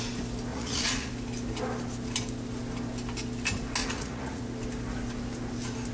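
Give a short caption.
Black electrical tape being wrapped around the wire connections on a recessed light's metal junction box: scattered rustles and sharp clicks of tape and metal being handled, a handful of them louder, over a steady low hum.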